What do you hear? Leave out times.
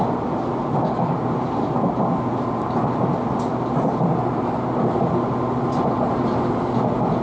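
Running noise of a Tobu Skytree Line express train heard from inside the passenger car: a steady rumble of wheels on rail with scattered light clicks over the track and a few faint steady tones.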